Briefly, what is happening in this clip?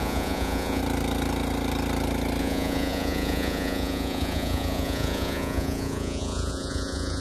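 Small engine on a wheel line irrigation mover running steadily, driving the wheels to roll the line along.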